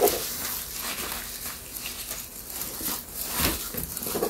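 Hands digging through shredded-paper packing fill in a cardboard box: faint rustling and crinkling, with a few soft brushes.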